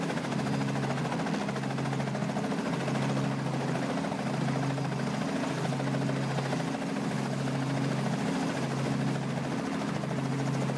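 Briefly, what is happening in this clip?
Robinson R44 Raven helicopter running on the ground, its piston engine and turning main rotor making a loud, steady drone that pulses slowly.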